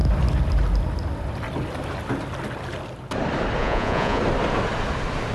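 Fast military boat running at speed across open water, its hull throwing up a steady rush of water and spray over a low engine rumble. About three seconds in, the sound cuts to a louder, hissing wash of spray.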